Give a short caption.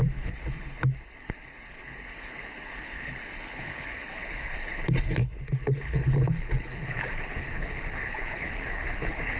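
A few sharp knocks as the camera is handled among stream stones.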